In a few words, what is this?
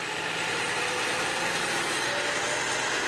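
truck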